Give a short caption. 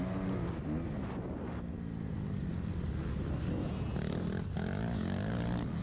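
Motocross bike engine revving up and down over and over as the rider throttles on and off around the track.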